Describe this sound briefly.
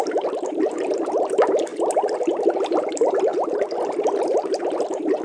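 Air bubbles rising in a fish tank, bubbling steadily: a dense, unbroken stream of small pops and gurgles.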